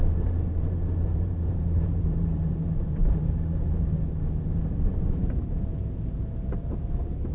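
A car's engine and tyre noise heard inside the cabin while driving: a steady low drone, and its upper hum drops away about four and a half seconds in.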